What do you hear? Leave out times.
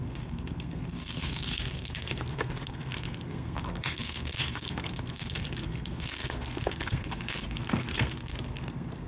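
Clear plastic blister packaging being peeled and torn open in scattered crinkles and snaps.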